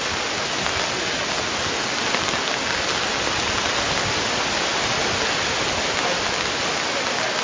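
Steady rain falling on wet cobblestones, an even hiss of drops that holds level throughout.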